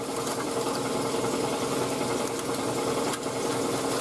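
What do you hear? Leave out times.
Pneumatic air hammer with a chisel bit running flat out, rattling as it cuts through a truck's sheet-steel rocker panel.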